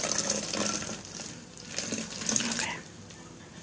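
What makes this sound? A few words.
liquid pouring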